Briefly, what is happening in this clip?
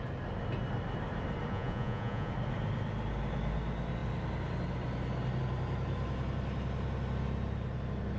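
Semi truck's diesel engine running at low speed, heard from inside the cab as a steady low drone, with a higher whine that rises and falls several times as the driver works the throttle.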